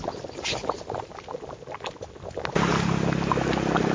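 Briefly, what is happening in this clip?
Thick goat-head gravy boiling hard in a large iron kadai over a wood fire: a dense run of bubbles popping and plopping.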